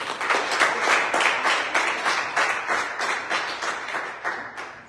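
Congregation clapping in applause, many distinct hand claps, tapering off near the end.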